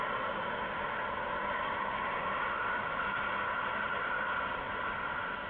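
Steady static-like hiss with no distinct events, dropping slightly in level near the end.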